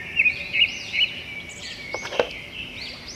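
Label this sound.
bus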